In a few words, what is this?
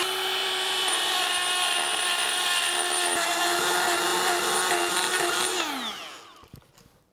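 die grinder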